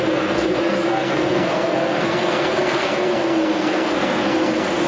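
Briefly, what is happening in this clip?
A field of dirt late model race cars running laps under racing speed, their V8 engines loud and continuous, the combined engine note rising and falling as the cars circle the track.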